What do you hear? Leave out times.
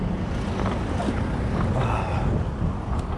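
Fat-tyre e-bike being ridden in strong, gusty wind: a steady rush of wind over the microphone and tyre noise.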